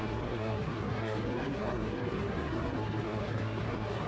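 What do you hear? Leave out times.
Steady low hum of an R32 subway car standing at a station platform, with faint voices in the background.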